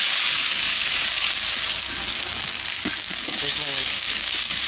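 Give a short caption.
Freshly added sliced onions sizzling steadily in hot oil in a wide metal pan, stirred and spread with a metal spatula.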